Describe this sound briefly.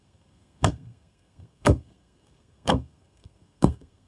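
Slime being poked and pressed with fingertips, giving sharp wet clicks and pops.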